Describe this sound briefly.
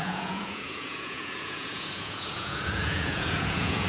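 Repeated whistling calls that rise and fall in pitch.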